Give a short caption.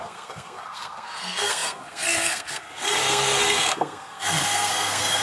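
Vacuum running steadily.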